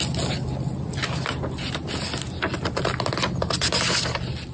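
Paper pages of a book being turned: a few soft rustles, then a quick run of flicks about three seconds in, over a faint low hum.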